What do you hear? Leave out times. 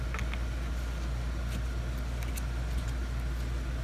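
A steady low hum, with a few light clicks and taps as a small plastic slime container is handled and its hinged lid is moved.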